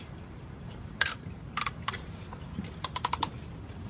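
Sharp plastic clicks from a syringe of gel transmission additive being pressed into a gearbox fill hole: a single click, two more, then a quick run of about six.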